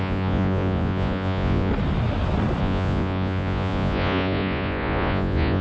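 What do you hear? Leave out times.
Wind buffeting the microphone of a camera on an electric scooter in motion: a loud, steady low rumble.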